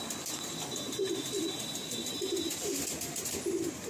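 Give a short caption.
Domestic pigeons cooing: many short, low coos following one another all through, from more than one bird.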